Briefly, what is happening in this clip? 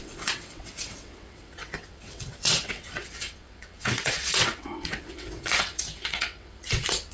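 Soft rustling and scattered small clicks as a paper adhesive label is peeled from its backing sheet and pressed down with the fingers.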